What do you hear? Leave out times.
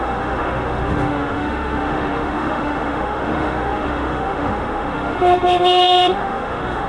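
Motorcycle engine running steadily while riding over a rough gravel road, mixed with wind and road noise.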